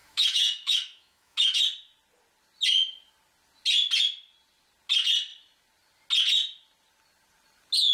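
Domestic canary giving begging calls for food: seven short, loud chirps in a regular series about a second apart, several of them doubled.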